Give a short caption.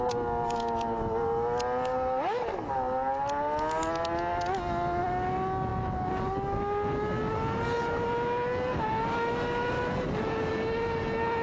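Sport motorcycle engine running hard at highway speed, its pitch climbing slowly as it pulls.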